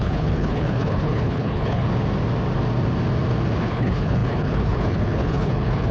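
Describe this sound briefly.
Steady rush of air and low hum of a running Liebert computer-room air conditioning unit's blowers.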